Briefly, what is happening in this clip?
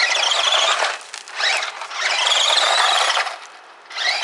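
Brushed electric motor of a 1/18-scale HPI Maverick ION MT RC monster truck whining as it drives, the pitch rising and falling with the throttle.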